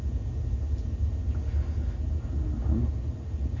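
A steady low rumble, with a faint light tick about a second in.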